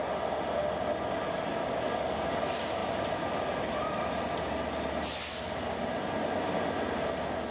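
A locomotive-hauled passenger train, a Class 67 diesel locomotive with its coaches, rolling past at low speed with a steady rumble. Two short hisses come about three and five seconds in.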